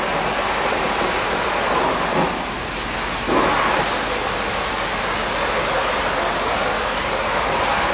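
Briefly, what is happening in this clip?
BETE HydroWhirl Orbitor rotary jet tank-cleaning nozzle spraying cold water at about 45 psi against the inside of a tank.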